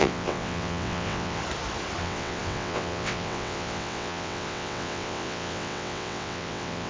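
Steady hiss of room noise with a few small clicks and taps from handling a plastic wiring-harness connector and a screwdriver, under half a second in and again around three seconds in. A low hum underneath stops about one and a half seconds in.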